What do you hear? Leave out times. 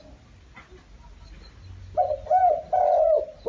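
Caged Malay dove cooing.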